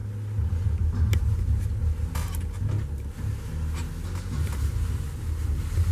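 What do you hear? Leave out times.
Wind buffeting the camera microphone, a low rumble that surges and drops unevenly, with a few sharp clicks.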